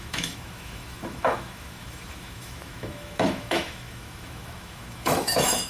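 Sharp metal-on-metal clinks from a pin punch and small steel pins knocking against a pallet jack hydraulic unit's housing, a few seconds apart, with a quick run of ringing clinks about two-thirds of the way through.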